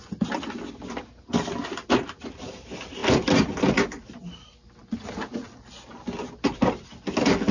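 Irregular knocks, clatter and rustling of boxes and small parts being handled while rummaging through chainsaw parts. The loudest clatters come about three and a half and seven and a half seconds in.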